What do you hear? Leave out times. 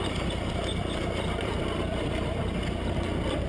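Electric radio-controlled trucks driving over sand at a distance: a faint motor whir under a steady low rumble, with a few light ticks.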